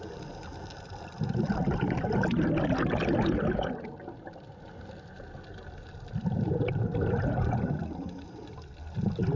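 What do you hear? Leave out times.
Scuba diver breathing through a regulator underwater.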